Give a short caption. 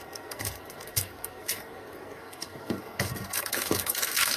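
Scattered light clicks and taps from handling an opened e-bike battery pack.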